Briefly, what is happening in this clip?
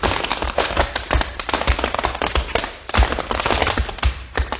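Several tap dancers' shoes rapping out fast, dense rhythms on a wooden stage floor.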